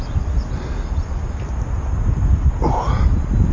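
Wind rumbling on the microphone, with handling noise, and a brief voice-like sound about two and a half seconds in.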